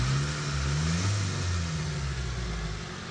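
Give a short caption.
Turbocharged inline-four engine running on its first start after a new turbo oil feed line was fitted.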